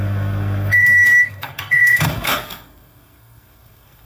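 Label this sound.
microwave oven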